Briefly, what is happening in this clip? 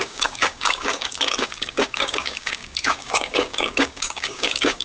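Close-miked chewing of raw yellow stingray sashimi, a run of rapid wet clicks and small crunches from the firm, chewy flesh.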